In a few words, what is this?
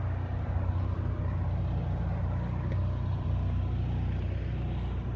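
engine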